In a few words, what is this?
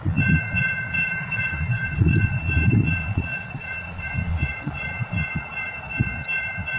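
crossing bell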